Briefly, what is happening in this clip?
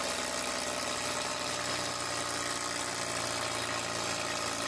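Diesel tractor engine running at a steady speed, a continuous even engine note.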